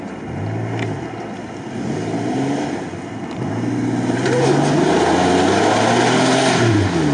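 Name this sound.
car engine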